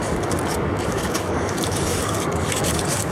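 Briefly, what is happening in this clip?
Aluminium foil crinkling and crackling as a foil-wrapped baked potato is unwrapped.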